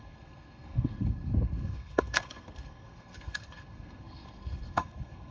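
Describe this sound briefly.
Split firewood pieces knocking and clunking against each other as they are set onto a woodpile, a handful of sharp wooden knocks spread out.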